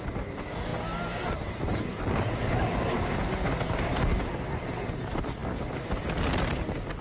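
Can-Am side-by-side driving along a dirt trail: engine and tyre rumble from the moving machine, with heavy wind buffeting the microphone in the open cab.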